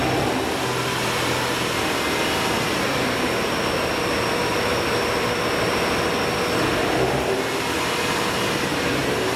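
JR Hokkaido H100-series diesel-electric railcars idling at the platform: a steady engine rumble with a low hum and no sharp knocks.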